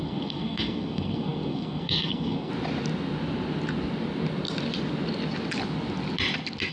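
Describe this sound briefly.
A person chewing food, with a few short, sharp clicks scattered through it.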